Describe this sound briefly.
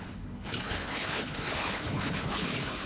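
Crumpled brown packing paper and paper sheets rustling and crinkling in a cardboard box as it is unpacked, in a run of irregular crackles.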